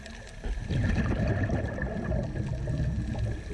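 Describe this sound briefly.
Underwater sound picked up through a camera's waterproof housing.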